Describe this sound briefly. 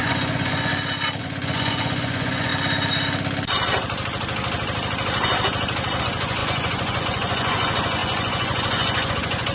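Homemade wood lathe running steadily while a long-handled hand tool rough-turns a large spinning log.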